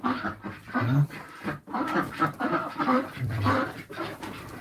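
Domestic ducks giving short, low calls, repeated about once a second, amid shuffling and rustling.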